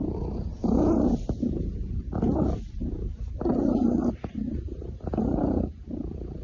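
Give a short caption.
Domestic cat purring close to the microphone, a low rumble that swells and fades in a steady rhythm with each breath: a contented, happy cat.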